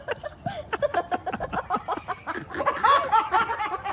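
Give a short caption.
A person laughing hard in a long run of short laughs that rise and fall in pitch.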